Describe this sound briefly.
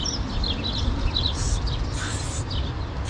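Aerosol spray paint can hissing as white highlights are sprayed on: several short bursts.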